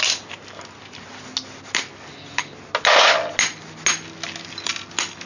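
Small hammer tapping a seashell mould to break it off the lead fishing weight cast inside it. Irregular sharp knocks and clinks, loudest in a quick cluster about three seconds in.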